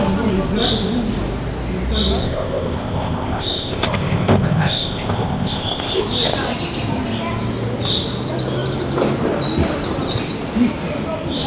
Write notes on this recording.
Ukraine / Vinnytsia / project Alley 12,7 / sound #17 / stone, trail and cyclists